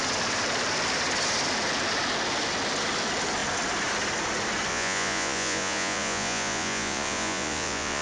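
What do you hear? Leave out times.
Coast guard helicopter hovering overhead during a winching drill: very loud, steady rotor and turbine noise that does not let up.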